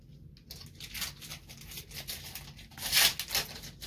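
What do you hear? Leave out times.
Magic: The Gathering trading cards and booster-pack wrappers being handled: a run of short rustles and flicks as packs are opened and cards sorted.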